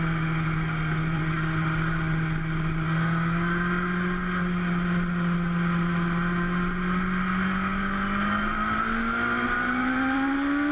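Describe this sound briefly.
BMW S1000RR inline-four engine running at speed on track.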